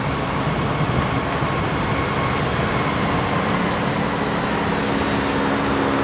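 Airbus A320's CFM56 turbofan engines running at low thrust as the jet taxis onto the runway: a steady jet rumble with faint whining tones.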